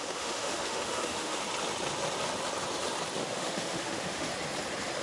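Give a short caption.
Muddy flash-flood stream of rainwater rushing across a sandy beach and pouring into the sea, a steady churning of fast-flowing water.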